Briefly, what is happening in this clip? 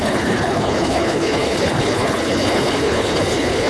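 Diesel locomotives of a freight train pass close by.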